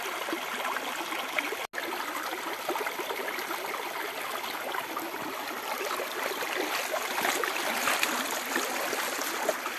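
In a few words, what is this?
stream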